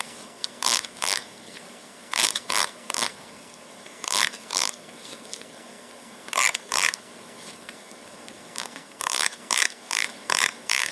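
A plastic comb's teeth strummed with a fingertip: short rasping zips in twos and threes, then a quick run of seven.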